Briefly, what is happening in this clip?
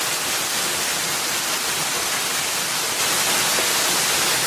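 Waterfall: water falling and splashing into a pool in a steady, bright, even rush. It grows slightly louder.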